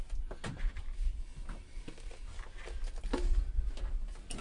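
Handling noise of a flexible sheet of HushMat sound-deadening mat being worked and pressed into place against the car's firewall sheet metal: scattered crackles, rustles and light taps over a low rumble.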